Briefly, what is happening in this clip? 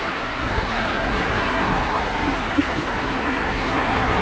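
City street traffic.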